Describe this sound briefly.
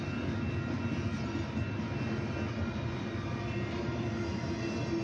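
CP Rail freight train of intermodal container cars rolling past: a steady, loud rumble of wheels on the rails. Thin steady high tones run through it.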